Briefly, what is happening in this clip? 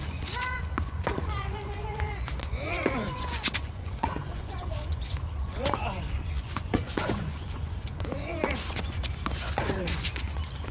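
Tennis ball hit back and forth in a rally on a hard court.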